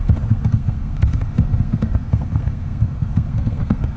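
Computer keyboard keys being typed on, a quick, uneven run of clicks as a word is entered, over a steady low hum.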